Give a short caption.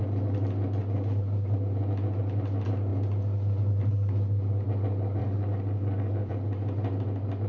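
Motor-driven meat grinder running steadily with a strong low hum, grinding candy, with scattered faint clicks from the pieces being crushed.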